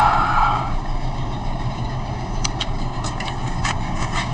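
Heavy machinery engine idling, a steady low rumble, with a short hiss in the first second and a few faint clicks later on.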